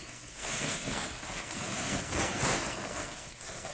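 Woven plastic sack rustling as it is lifted and tipped, with wet cattle manure sliding out onto the ground and a couple of louder thumps around the middle.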